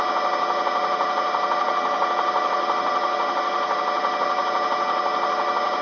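Sheriff's helicopter in flight heard over its onboard audio: a steady mechanical drone with several held whining tones, unchanging throughout.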